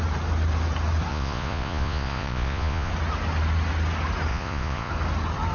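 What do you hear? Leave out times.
Wind buffeting the phone's microphone: a steady low rumble under an even hiss.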